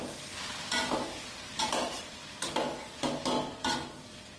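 Metal spatula and ladle scraping and knocking against a wok while stir-frying char kuey teow flat rice noodles, in irregular strokes roughly twice a second, over a steady sizzle from the hot wok.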